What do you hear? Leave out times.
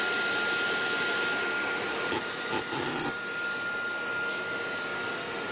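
Wagner heat gun running.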